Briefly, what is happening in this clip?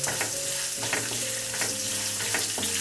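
Sliced onions and whole spices sizzling in hot oil in a frying pan, being sautéed until translucent.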